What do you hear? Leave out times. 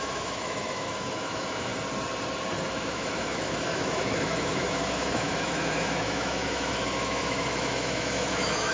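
Baker band sawmill cutting through a 22-inch-wide cant, the band blade and sawhead running steadily as the head travels down the log.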